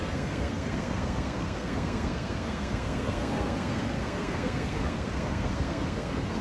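Severe mountain-ridge wind, gusting to around 100 mph, buffeting the microphone: a steady rush of noise with no letup.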